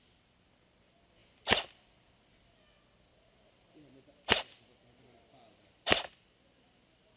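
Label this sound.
airsoft rifle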